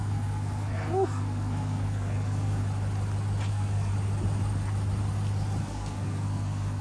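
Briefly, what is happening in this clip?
A vehicle engine idling with a steady low hum.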